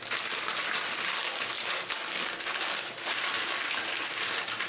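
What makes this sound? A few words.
noodle packet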